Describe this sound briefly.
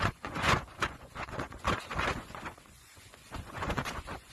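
Storm wind buffeting the microphone in irregular, loud gusts, over the rush of rough, breaking sea below a ship's side.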